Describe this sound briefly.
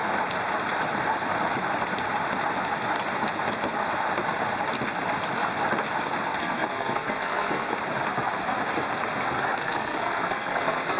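Hailstorm: hail and heavy rain falling hard on cars and the hail-covered ground, a loud, steady, dense hiss with no let-up.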